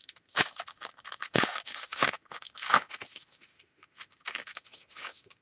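Wrapper of a trading-card pack crinkling and tearing as it is ripped open and the cards slid out, a quick run of crackles that stops about five seconds in, followed by a few light clicks.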